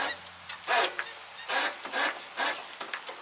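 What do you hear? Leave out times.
A run of short, irregular scrapes and rubs from hands working on the metal mast fittings, over a steady low hum.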